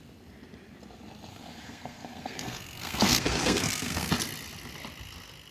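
Bicycle tyres rolling over a dirt forest trail, growing louder as the rider approaches, with a few short crackles as the bike passes close by about two and a half to three and a half seconds in, then fading away.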